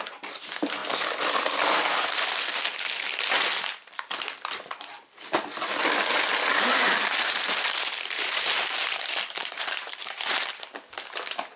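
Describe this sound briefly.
Sealed plastic bags of Lego parts crinkling and rustling as they are pulled and tipped out of the opened box, with small clicks of the pieces. The crinkling comes in short bursts.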